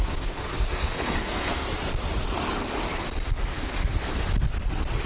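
Wind blowing across the microphone: a loud, steady low rumble with an even hiss above it.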